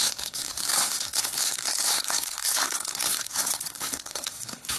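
A Clear Vision football card pack's wrapper being torn open and crinkled, an irregular crackling rustle that dies away near the end.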